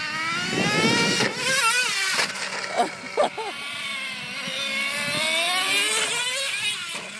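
Traxxas Revo's two-stroke nitro engine revving, its high-pitched whine rising and falling over and over as the truck is throttled. A few sharp knocks cut in at about 1.5 and 2.5 to 3.5 seconds in.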